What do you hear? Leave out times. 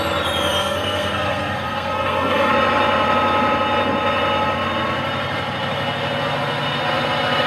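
Direct Rail Services Class 68 diesel-electric locomotive, with its Caterpillar V16 diesel, running past as it hauls empty intermodal container flat wagons, the engine note over the rumble and clatter of the wagons.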